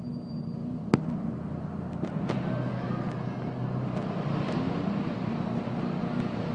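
Steady hum of road traffic with faint distant voices, and a single sharp click a little under a second in.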